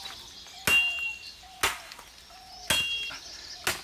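Machete chopping into a standing tree trunk to fell it: four sharp strikes about a second apart.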